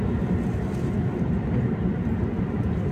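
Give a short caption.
Steady road and engine noise from inside a moving car at highway speed, heavy in the low end.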